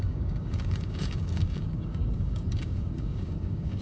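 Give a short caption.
Steady low road and engine rumble inside the cabin of a moving car.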